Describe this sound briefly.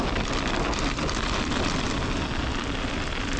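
Mountain bike rolling fast down a loose gravel track: wind rushing over the microphone, with tyres crunching over stones and the bike rattling.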